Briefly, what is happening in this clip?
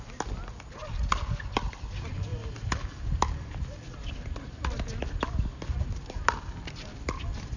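Pickleball rally: hard plastic paddles hitting a plastic pickleball, sharp pocks at irregular intervals, with voices murmuring in the background.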